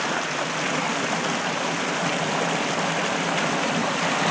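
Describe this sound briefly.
Water flowing through a large round culvert pipe, a steady rushing hiss echoing in the tube.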